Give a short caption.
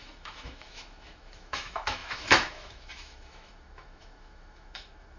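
Irregular light clicks and knocks of plywood and aluminium parts being handled and set down on a workbench.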